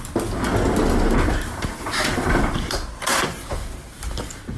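Hands brushing and shuffling over a paper sketchpad and tabletop, a soft rustle that fades out, followed by one sharp tap a little over three seconds in.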